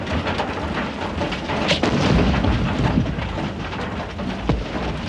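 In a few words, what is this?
falling gravel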